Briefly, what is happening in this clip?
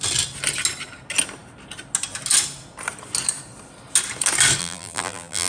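Small plastic model-kit parts and sprues being picked up and handled in a cardboard box.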